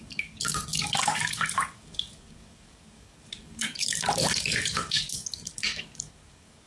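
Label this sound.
water splash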